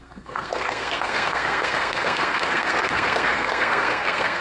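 Audience clapping: applause starts about half a second in and holds steady.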